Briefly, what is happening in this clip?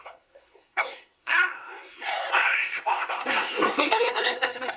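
A baby laughing hard in repeated bursts.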